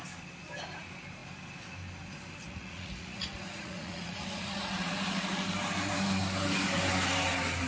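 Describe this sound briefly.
Road traffic passing.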